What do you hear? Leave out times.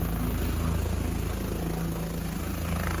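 Light helicopter's turbine and rotor running as it lifts off the pad into a hover: a steady low drone with a thudding rotor beat.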